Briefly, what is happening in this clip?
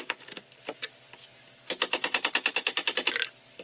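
Hand saw cutting into a wooden frame in several runs of quick back-and-forth strokes.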